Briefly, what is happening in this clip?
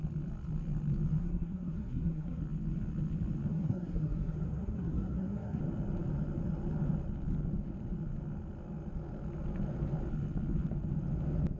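Mountain bike rolling along a dirt singletrack: steady tyre rumble and rattle with wind on the camera microphone, and a few light knocks from bumps in the trail.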